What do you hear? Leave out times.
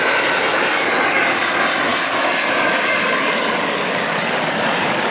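Boeing 777 on final approach, its two turbofan engines making a steady jet rumble with whining tones that drift in pitch.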